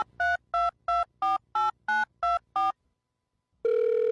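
Telephone keypad touch tones: about ten quick beeps of a number being dialled, roughly three a second, each a different pair of notes. After a short pause a steady telephone tone starts near the end, the ringing tone of the call going through.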